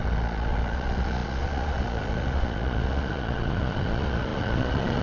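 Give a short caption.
JR East E233 series electric train pulling into the station and slowing alongside the platform.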